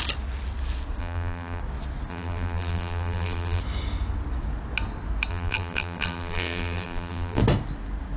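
Bench handling of a Bing carburettor being reassembled: a few light clicks about five to six seconds in, then a single louder knock about seven and a half seconds in.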